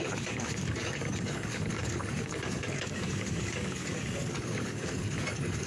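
Horse-drawn wagon rolling along a paved road behind a walking draft mare: a steady rumble with a constant clatter of small rattles and knocks.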